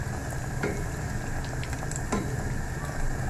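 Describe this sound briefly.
Breaded cauliflower pieces deep-frying in hot oil in a small stainless-steel pot: a steady bubbling sizzle. A few light clicks of the tongs against the pot come as the pieces are turned.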